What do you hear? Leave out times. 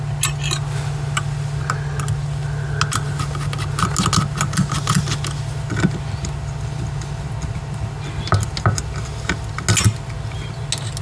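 Scattered small metallic clicks and taps as the head stack assembly is worked loose and lifted out of an opened Seagate desktop hard drive.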